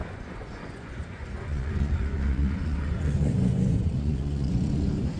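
Boardwalk tram's engine running as the tram rolls along, a low rumble that grows louder about one and a half seconds in.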